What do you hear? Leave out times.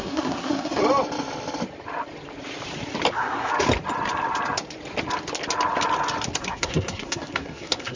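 Fishing boat's engine running steadily.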